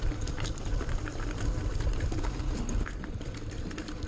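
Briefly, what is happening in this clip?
Mountain bike riding over a rocky trail: wind rumbling on the microphone, with frequent clicks and rattles from the bike and tyres on rock.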